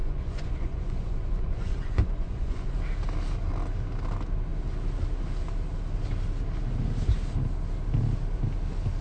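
Wind buffeting the camera's microphone: a steady low rumble, with a sharp click about two seconds in.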